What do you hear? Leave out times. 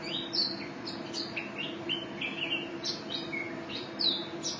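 Female white-eye (pleci) singing.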